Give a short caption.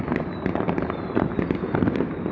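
Many fireworks going off at once from all around: a continuous, dense crackle of overlapping bangs and pops that never lets up.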